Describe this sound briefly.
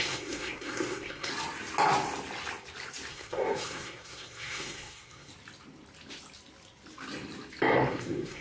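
A bathroom sink tap runs onto a ceramic basin as it is scrubbed with a sponge and rinsed, with a few sharp knocks against the sink.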